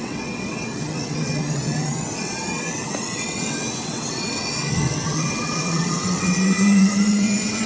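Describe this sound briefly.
6 kW water-cooled CNC router spindle spinning up.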